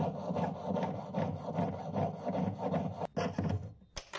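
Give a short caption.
Jeweller's piercing saw cutting a strip of brass sheet on a wooden bench pin, in quick back-and-forth rasping strokes.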